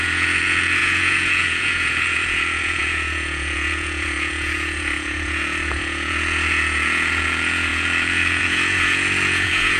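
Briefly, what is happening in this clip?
Dirt bike engine running at a fairly steady throttle under way, its pitch drifting gently up and down.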